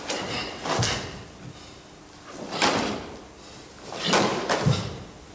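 Karate kata Jitte being performed: a cotton karate gi snapping with each technique and bare feet landing on a wooden floor. About five sudden swishing strokes come at uneven gaps, a few with a dull thud underneath.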